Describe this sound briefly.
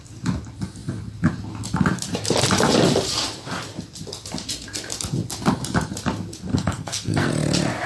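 Pit bull and miniature pinscher tussling over a rubber chew toy.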